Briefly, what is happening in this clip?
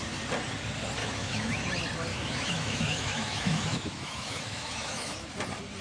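Several electric RC short-course trucks racing on a dirt track: a steady, high whine from motors and drivetrains that rises and falls in pitch with the throttle.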